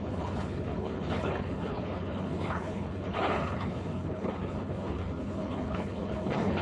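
Tracked demolition excavator's diesel engine running steadily under load, with crunching crashes as it tears into the steel roof structure: a loud one about three and a half seconds in and another near the end.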